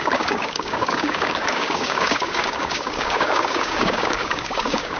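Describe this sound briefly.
Shallow stream water trickling and splashing around a plastic toy truck and its trailers as they are pushed through the water. The sound is a steady, crackly watery patter.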